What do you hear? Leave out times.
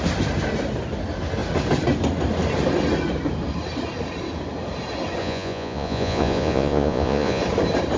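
Freight cars of a long freight train, boxcars and open hoppers, rolling past close at speed. Steel wheels rumble and clatter over the rail, the level swelling and dipping as the cars go by. Brief high-pitched wheel squeals come through several times.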